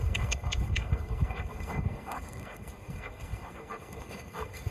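Dogs romping on grass, with a German Shepherd panting. A short falling call comes right at the start and a quick run of sharp clicks about half a second in, then only soft footfalls on grass.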